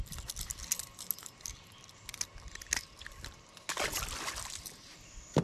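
Metal clicking and rattling of a crankbait's treble hooks and fishing pliers as a small fish is unhooked. About three and a half seconds in, a short splash as the fish goes back into the water. A single sharp knock near the end.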